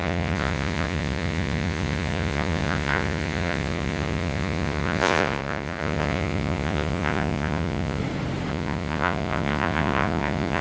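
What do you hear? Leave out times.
Volvo excavator's diesel engine running steadily under load as its bucket tears into a wood-framed house, with wood cracking and crunching now and then.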